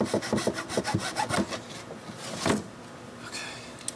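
Hacksaw cutting off a protruding stub: a quick run of short back-and-forth strokes, about five a second, that stops about one and a half seconds in, then a single loud knock a second later.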